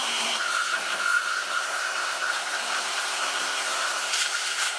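Metal-cutting band saw running and cutting through steel angle iron: a steady machine hiss, with a steady whine coming in about a second in as the blade works through the steel.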